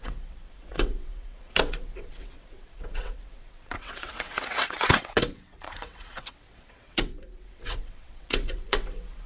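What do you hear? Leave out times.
Hard plastic blister packaging crackling and tearing as it is opened, with many sharp clicks and clatters as the small metal magnetic bulldog clips are handled and set down on the metal toolbox top.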